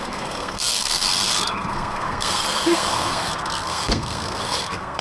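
BMX bike rolling across skatepark tarmac with a tyre hiss that swells and fades, then two sharp knocks about four and five seconds in as the bike meets the ramp.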